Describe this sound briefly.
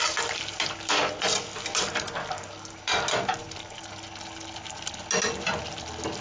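A metal spoon clicking and scraping against a stainless-steel saucepan.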